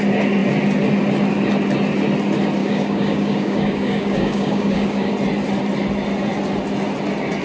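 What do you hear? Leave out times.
O-gauge model passenger cars rolling along three-rail track: a steady rumble of wheels on the rails with a low hum under it.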